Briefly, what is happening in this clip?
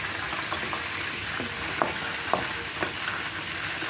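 Sliced onions deep-frying in hot ghee and oil in a karahi: a steady sizzle as they cook down to crisp golden-brown beresta. A wooden spatula stirs them, with a few sharp knocks against the pan.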